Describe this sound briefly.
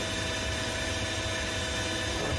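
A 1995 Takamaz X-15 CNC lathe running, a steady machine hum with several steady whining tones over it, its main spindle and power chuck spinning.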